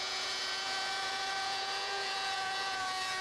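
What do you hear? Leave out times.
Compact handheld router running at full speed with an edge-profiling bit while it is fed along the edge of a wooden board.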